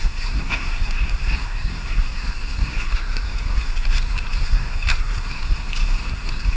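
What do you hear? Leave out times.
Steady wind noise on the microphone with tyre and road noise from a Brompton folding bicycle rolling along asphalt, and a couple of faint clicks.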